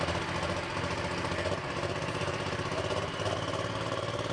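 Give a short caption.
A Dodge Ram pickup's turbocharged Cummins diesel run flat out pulling a sled.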